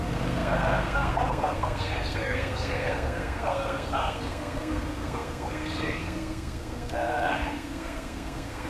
Jacksons Ln, Scarborough, UK - gold cup 2022 ... classic s'bikes ... practice ...
the steve henshaw gold cup 2022 ... classic superbikes practice ... dpa 4060s on t-bar on tripod to zoom f6 ...